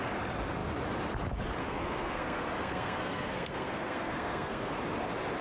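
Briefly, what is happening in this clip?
Sea surf breaking and washing over shore rocks in a steady, continuous rush, with wind buffeting the microphone.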